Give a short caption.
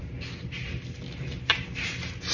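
Thin disposable plastic gloves being worked onto the hands: faint crinkling and rustling with scattered light clicks.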